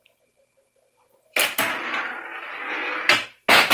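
Handling noise right at the microphone: two sharp knocks about one and a half seconds in, a rustling scrape lasting about a second and a half, then three more sharp knocks near the end, the last ones the loudest.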